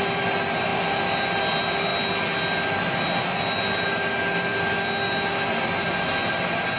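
A CNC router's spindle running at speed while its bit mills a groove in a wood sheet: a steady high whine over a dense cutting rush.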